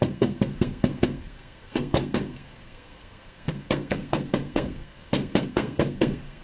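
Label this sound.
mallet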